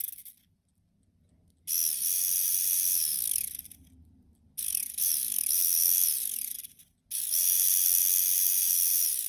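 Small hand blender's DC motor whining at high speed, powered by a single-cell homemade lead-acid battery of about 2.1 volts. It cuts out about half a second in, then runs three more times, each run starting abruptly and stopping when the contact is broken.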